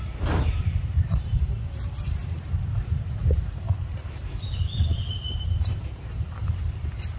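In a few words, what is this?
insect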